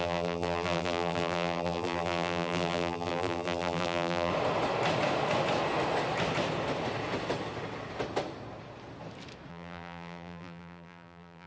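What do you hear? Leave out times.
Passenger coaches rolling past with a clickety-clack of wheels over rail joints, over the steady drone of a WDP4D diesel locomotive's engine working hard as it accelerates away.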